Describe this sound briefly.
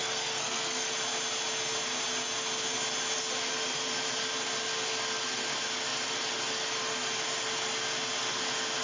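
DeWalt 611 compact router spinning a single-flute 1/8" bit as the LowRider 2 CNC mills HDPE sheet: a steady, loud whine and rush from the router and cutter.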